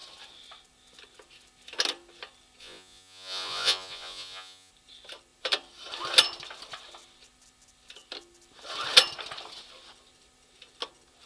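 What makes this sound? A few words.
generator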